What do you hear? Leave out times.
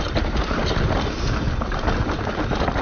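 Mountain bike running fast down a dry dirt trail: tyre noise on the hardpack and the bike rattling and knocking over bumps, with wind on the microphone.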